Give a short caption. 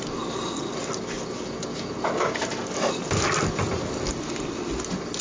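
Raw rib meat being handled by hand in a stainless steel sink: faint, short handling noises a few times.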